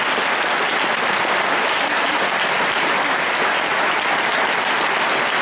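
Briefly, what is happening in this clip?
Large concert-hall audience applauding.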